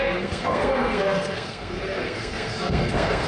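Voices calling out around a boxing ring, not clear enough to make out as words, with a couple of sharp knocks near the end, typical of boxers' feet or gloves.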